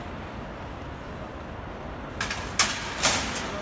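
Hyundai Universe airport coaches idling at a curbside stop: a steady low engine rumble, with three short bursts of sharp noise in the last second and a half.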